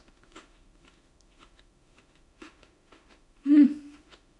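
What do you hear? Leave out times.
Close-up chewing of a mouthful of chicken Kiev and chips, with soft wet mouth clicks.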